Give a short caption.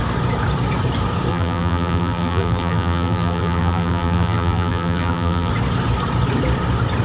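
Aquarium filtration running: water trickling and bubbling over a steady low hum.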